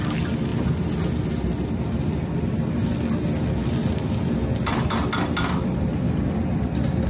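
Garlic and spices frying in oil in a steel frying pan over a gas burner, under a steady low kitchen rumble. About four and a half seconds in, a metal ladle clinks against the pan four times in quick succession.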